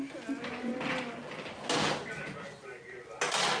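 Two loud, sudden bangs about a second and a half apart, over faint voices in the background.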